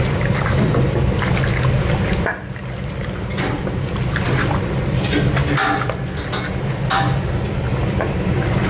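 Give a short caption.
Wet chicken pieces squelching and scraping as a large batch is turned in a big pot with a wooden paddle, over a steady low hum.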